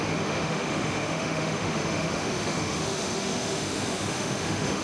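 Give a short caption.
200 series Shinkansen train pulling out of a station platform, with a steady running noise of its equipment.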